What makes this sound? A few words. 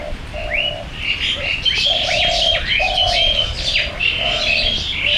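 bird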